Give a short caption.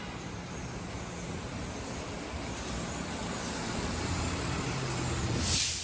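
City transit buses running in traffic, with a steady low engine hum throughout.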